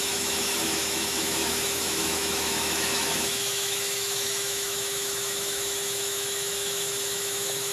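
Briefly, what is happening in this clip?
Electric orbital sander connected by hose to a dust-extraction vacuum, running with a steady whine while sanding an old painted wooden window sash.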